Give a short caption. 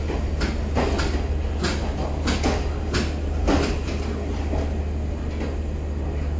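Passenger coaches rolling past, their wheels clacking unevenly over rail joints above a steady low rumble.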